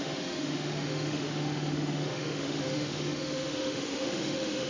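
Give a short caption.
BRS 320 automatic carpet washing machine running, its four gear-driven horizontal brushes scrubbing a wet, foamy carpet: a steady mechanical hum with a few held tones under an even hiss.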